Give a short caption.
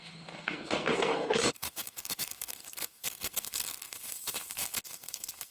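Power tools working 2x4 framing lumber: a cordless drill driving screws in short bursts, with a few brief saw cuts.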